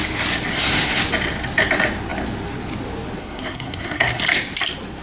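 Fabric rustling and small sharp clicks as straight pins are handled and pushed through layered cloth along a seam, with clicks about one and a half seconds in and a quick cluster of them just before the end.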